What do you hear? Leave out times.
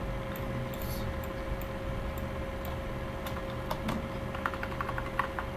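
Typing on a computer keyboard.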